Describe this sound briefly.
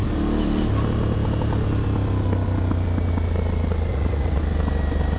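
Aprilia Tuareg 660's 659 cc parallel-twin engine, heard from the rider's seat, pulling under throttle. Its note climbs in pitch and drops sharply at each gear change, several times over.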